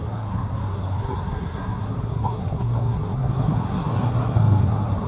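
Low steady rumble of road traffic heard from inside a slowly moving car, getting louder about four and a half seconds in as motorbikes pass close by.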